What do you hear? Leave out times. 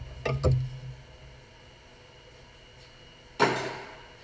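Clicks and knocks of an engine-bay cable and clamp being handled and pulled free.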